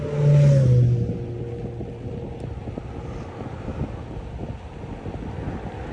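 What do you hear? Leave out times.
Wind rushing over the microphone of a moving bicycle, with a motor vehicle passing on the adjoining road.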